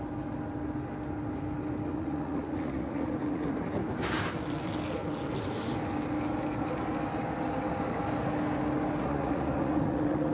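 TGV power car standing at the platform, its cooling blowers and auxiliary equipment running with a steady drone and a few held tones, growing slowly louder. A short hiss about four seconds in.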